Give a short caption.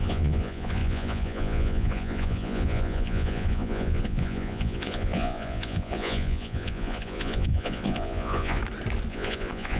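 Giant XTC mountain bike climbing slowly up a steep dirt forest trail: tyres rolling over dirt and roots, with many scattered small clicks and knocks from the bike.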